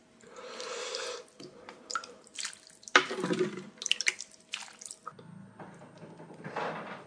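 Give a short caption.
Eating sounds from rice soaked in spicy ramen broth: a spoon stirring and scooping in the liquid, with wet sloshing and sharp clicks of the spoon.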